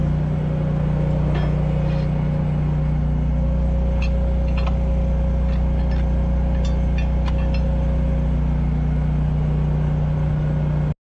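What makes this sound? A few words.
truck engine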